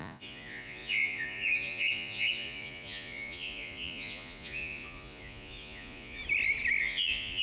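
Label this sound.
birds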